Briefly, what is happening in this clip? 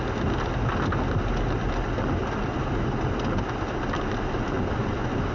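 Rain hitting the windshield and roof of a 1998 Toyota 4Runner as it drives on a wet road, heard from inside the cabin. Under it is a steady rumble of tyres and engine, with scattered single drops ticking sharply.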